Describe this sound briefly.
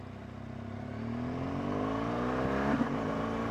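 BMW R1200GS Adventure's boxer-twin engine running under way, its revs rising and falling through the ride.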